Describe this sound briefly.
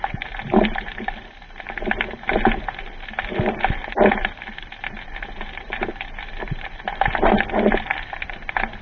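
Underwater sound through an action camera's waterproof housing: muffled swishes of water movement that swell and fade irregularly, with scattered small clicks and crackles.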